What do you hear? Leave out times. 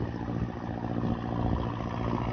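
Motor boat engine running steadily, a low hum, with the wash of water.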